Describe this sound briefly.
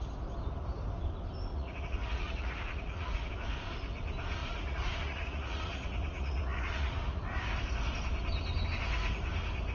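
Birds calling: runs of short, harsh, scratchy calls repeated again and again.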